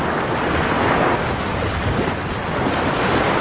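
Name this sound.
ocean waves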